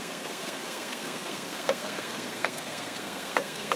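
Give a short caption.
Rain falling into a puddle of standing water on grass: a steady patter with scattered sharp drip ticks, slowly growing louder.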